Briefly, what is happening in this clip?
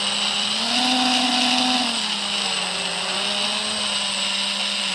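FPV quadcopter's brushless motors and propellers whining up close from the onboard camera, the pitch rising and falling with the throttle.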